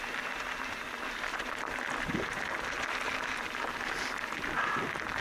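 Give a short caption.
Mountain bike tyres rolling over a loose gravel track: a continuous crackling of small stones popping and crunching under the tyres.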